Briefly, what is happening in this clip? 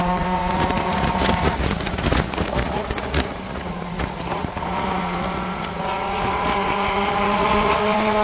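Mazda MX-5 Cup race car's 2.0-litre four-cylinder engine heard from inside the cockpit, held high near 6,000 rpm.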